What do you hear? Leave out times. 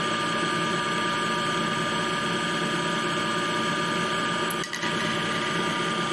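Home-built CNC lathe spindle spinning up.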